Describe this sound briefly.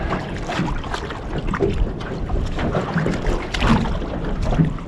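Wind buffeting the microphone, with choppy water lapping and slapping irregularly against the hull of a small aluminium boat.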